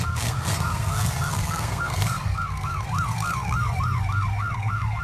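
A siren wailing in quick, even rises and falls, about four a second, growing louder about halfway through. Under it is the steady low rumble of demolition derby car engines.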